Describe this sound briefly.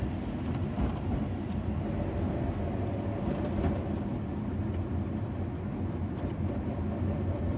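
Steady engine and road rumble of a moving car, heard from inside the cabin.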